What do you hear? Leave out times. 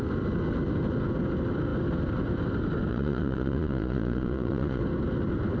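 Twin-cylinder racing motorcycle engine running hard under race load, its revs rising and falling as the rider works through the gears.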